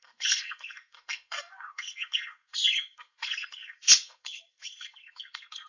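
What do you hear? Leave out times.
Budgerigar chattering: a steady stream of short chirps and warbling, broken by sharp, loud squawks and a few sharp clicks.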